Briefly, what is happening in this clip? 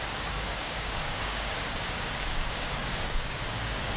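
Heavy torrential rain pouring onto a palm-thatch roof and streaming off the edge of the fronds: a dense, steady hiss.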